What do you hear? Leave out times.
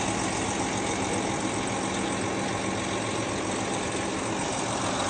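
Hyundai Trago crane truck's diesel engine idling steadily, an even, unchanging hum.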